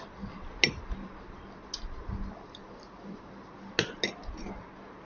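Spoon clinking against a small glass bowl while scooping dessert: several short, sharp clinks, spread out, with two close together about four seconds in.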